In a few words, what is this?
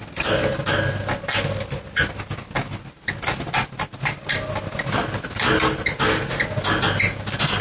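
cage birds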